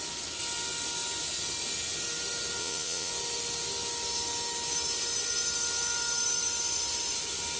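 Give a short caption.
A machine running with a steady, loud rushing hiss.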